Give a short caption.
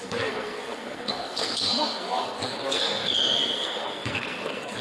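Basketball being played on a hardwood gym floor: a ball bouncing and sneakers squeaking in short high chirps.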